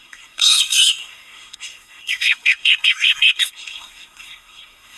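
Rose-ringed parakeet calling: two loud screeches in quick succession just under a second in, then a fast run of about eight short chattering calls in the middle.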